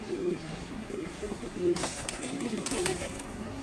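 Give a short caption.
Domestic pigeons cooing over and over in low, rolling calls.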